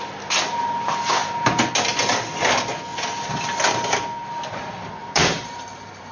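Metal baking tray clattering and scraping as it is slid onto the oven rails, a run of short knocks, then the oven door shutting with a firm thump about five seconds in.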